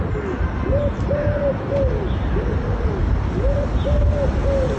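Wolves howling together: several overlapping voices in short rising-and-falling howls at close pitches, repeating a few times a second, over a low rumble.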